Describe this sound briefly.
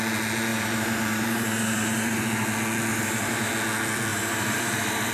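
PulsFog K-10 thermal fogger's pulse-jet engine running steadily with a loud, even drone as it pumps out insecticide fog.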